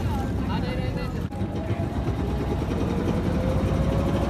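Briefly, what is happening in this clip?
Motor boat engine running steadily.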